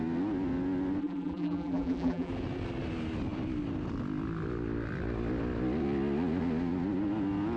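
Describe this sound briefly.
Dirt bike engine being ridden hard, revving up and backing off again and again, its pitch climbing on the throttle and dropping off for the corners.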